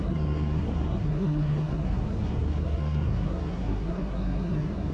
Cooling Units Drone
All the perishable products waiting at the Port of Santa Cruz in truck trailers with refrigeration units turned on produce an all-masking drone.